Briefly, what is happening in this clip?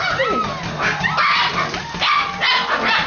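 Six-week-old border collie puppies yipping and barking: a rapid, overlapping string of short, high-pitched calls.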